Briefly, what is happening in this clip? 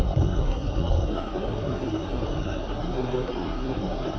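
KRDI diesel railcar running close by: a steady mechanical noise.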